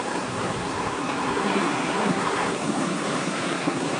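Steady wash of water rushing along the hull of an Alberg 37 sailboat under sail.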